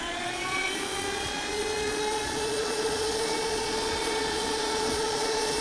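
Gigi-Store cordless handheld mini vacuum running, sucking flake salt off a desktop: a steady high-pitched motor whine over airflow hiss. Its pitch rises slightly over the first two seconds as the motor comes up to speed, then holds steady.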